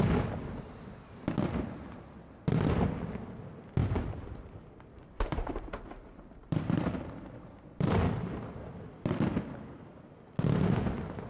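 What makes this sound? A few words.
fireworks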